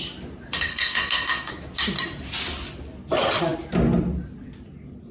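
A spoon clinking against a mixing bowl, about six quick taps about half a second in, then a scrape and a dull thump, as spoonfuls of ingredients go into dough.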